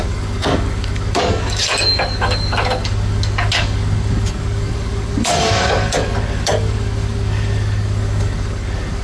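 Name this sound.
trailer hitch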